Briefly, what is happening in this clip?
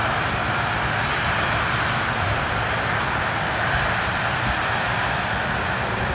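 Steady outdoor background rumble and hiss.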